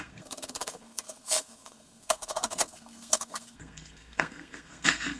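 Pocket knife slitting and scraping along the packing tape of a cardboard shipping box, then the cardboard flaps being pulled open: runs of quick scratchy rasps and a few single knocks and rustles.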